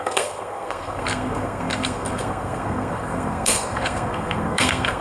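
A few sharp plastic clicks and taps, the loudest about three and a half seconds in, as a cylindrical lithium-ion battery is pressed against the spring into a small fan's battery compartment and the compartment is closed.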